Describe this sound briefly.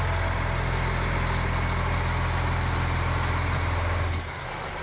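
KiHa 261 series diesel multiple unit idling, a steady low engine hum.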